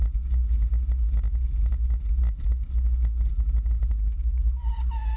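Motor vehicle on the road, heard through an on-board camera microphone: a loud, steady low rumble of wind and road noise with small knocks. Near the end a brief high steady tone comes in.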